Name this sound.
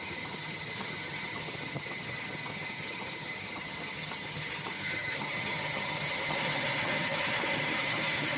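band saw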